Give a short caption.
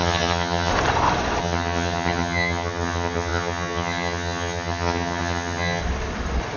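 A car rolling slowly on concrete, its engine and tyres making a steady rumble.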